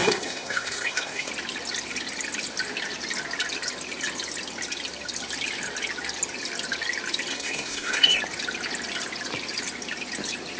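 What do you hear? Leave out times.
Harbour water lapping and dripping against a pier, a steady fine trickling and plopping.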